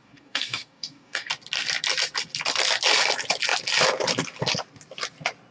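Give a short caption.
Foil wrapper of a 2021-22 Donruss basketball card pack being torn open and crinkled.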